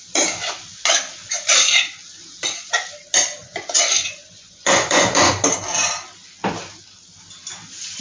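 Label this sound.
cooking pot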